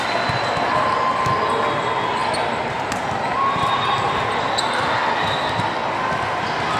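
Indoor volleyball rally: the ball struck and bouncing on a gym court, with short squeaks of shoes on the floor, over a steady hubbub of voices in the hall.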